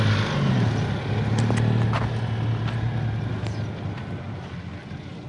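Citroën 2CV's air-cooled flat-twin engine running as the car drives on dirt. Its steady note wavers briefly about half a second in, then it fades as the car pulls away, with a few sharp clicks between one and a half and two and a half seconds in.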